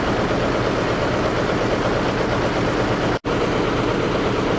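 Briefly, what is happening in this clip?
John Deere 820 two-cylinder diesel tractor engine idling steadily, with a few very short breaks in the sound.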